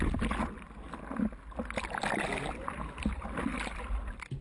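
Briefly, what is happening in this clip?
Seawater splashing and sloshing around a board-mounted action camera as a surfer paddles a surfboard through whitewater, coming in repeated surges.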